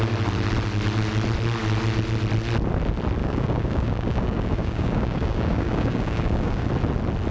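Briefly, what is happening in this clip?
Multirotor drone's electric motors and propellers humming at a steady pitch over a noisy rush.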